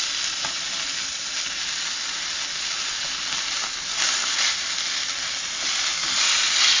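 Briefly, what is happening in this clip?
Trout frying in butter in a pan, sizzling steadily.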